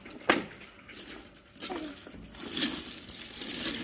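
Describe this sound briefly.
Hard plastic ride-on toy car handled by a child.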